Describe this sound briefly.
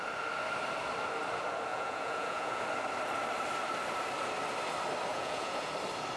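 Freight trains passing over slab track, with a continuous rumble and clatter of wheels on the rail joints.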